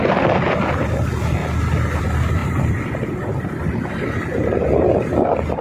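Motorcycle engine running at a steady road speed, with wind rushing over the microphone.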